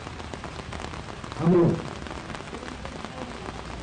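A man's voice through a handheld microphone pauses and says one short word a little under two seconds in. A steady hiss of background noise runs beneath it.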